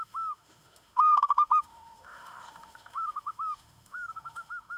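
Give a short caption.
Zebra dove (perkutut) cooing.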